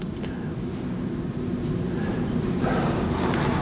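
Steady low room noise of a lecture hall picked up by the speaker's microphone, with a couple of faint clicks about half a second in and a soft hiss joining near the end.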